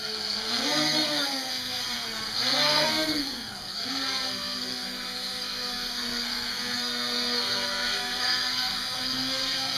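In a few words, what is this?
quadcopter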